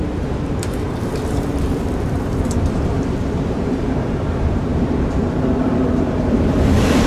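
Steady low engine rumble that grows gradually louder, with a hiss joining about seven seconds in.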